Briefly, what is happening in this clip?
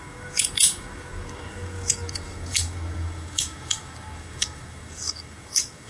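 Compoform V3 metal fidget being clicked and snapped by hand: about a dozen sharp, separate clicks at an irregular pace.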